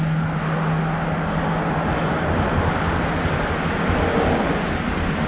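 Steady background rumble and hiss with a faint low hum that fades away partway through; no distinct sound event.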